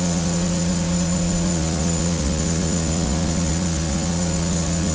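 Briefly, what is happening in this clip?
Steady electrical mains hum over faint hiss.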